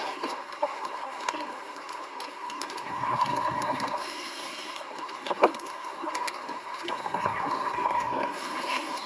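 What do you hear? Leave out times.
Scuba diver breathing through a regulator underwater.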